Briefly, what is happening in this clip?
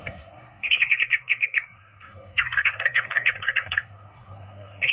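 Female trucukan (yellow-vented bulbul) giving its breeding call to draw males.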